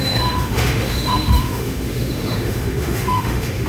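Shopping cart rolling along a store floor, a steady low rumble, with a few faint short high tones.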